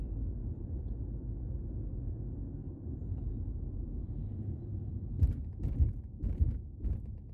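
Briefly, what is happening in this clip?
Car's engine and road rumble heard from inside the cabin while driving, low and steady.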